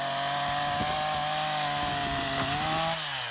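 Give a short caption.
Two-stroke petrol chainsaw running at high revs.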